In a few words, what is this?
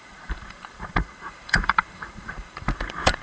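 thumps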